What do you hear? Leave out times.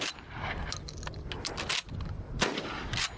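A 12-gauge pump-action shotgun fired a couple of times, each shot a sharp blast. Between the shots come the clacks of the slide being worked and shells being slapped into the open ejection port.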